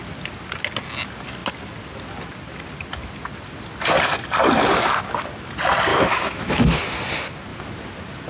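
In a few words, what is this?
water splashing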